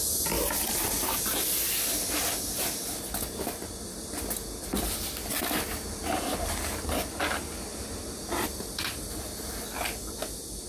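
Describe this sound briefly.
Handling of a plastic model kit: the cardboard box and grey styrene parts being shifted and set down, giving scattered light clicks and knocks.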